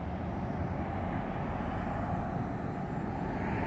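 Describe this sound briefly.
A car driving along the road: a steady tyre and engine rumble that grows slowly louder.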